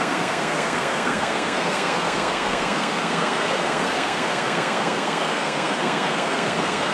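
Shallow, rocky creek water running steadily over stones.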